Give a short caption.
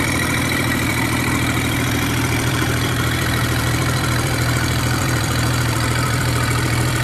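Genelite GK15 diesel generator set, driven by a Kubota D1703 three-cylinder industrial diesel, running at a steady, even speed with a constant low hum and a hiss of mechanical noise above it.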